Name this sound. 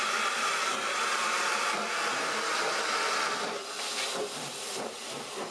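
steam locomotive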